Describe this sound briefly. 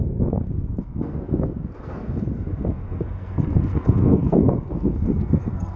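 Handling and walking noise on a handheld phone microphone outdoors: a continuous low rumble with irregular knocks and rustles from the walker's movement and steps.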